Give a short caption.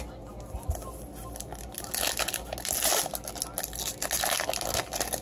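Foil trading-card pack torn open and crinkled by hand: a few light handling clicks.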